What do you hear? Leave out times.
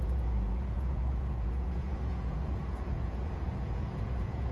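Yamagata Railway YR-880 diesel railcar running as it moves off from the station, a steady low engine drone with running noise, heard from inside the car just behind the driver's cab.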